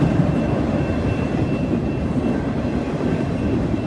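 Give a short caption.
Freight train of autorack cars rolling past at a steady speed: a continuous rumble and rattle of steel wheels on rail, with a few brief high-pitched squeaks.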